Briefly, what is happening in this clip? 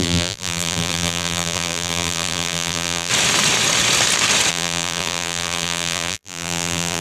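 Heavy rain falling steadily on flooded rice paddies and leaves, a constant hiss of drops on water.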